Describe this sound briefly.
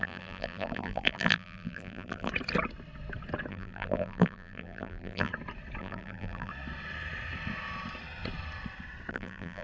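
Water sloshing and gurgling heard underwater through a waterproof camera housing just below the surface, muffled, with irregular sharp clicks and knocks.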